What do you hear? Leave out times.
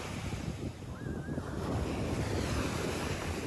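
Surf breaking and washing up a sandy shore, with wind buffeting the microphone.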